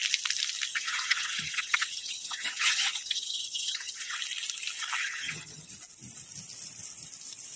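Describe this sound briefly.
Water spraying from a garden hose and splashing onto soil and mulch at the base of trees, a steady hiss with splashing.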